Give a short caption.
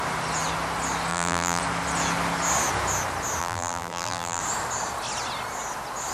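Outdoor ambience.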